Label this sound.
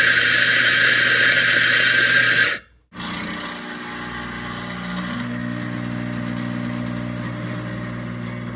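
espresso machine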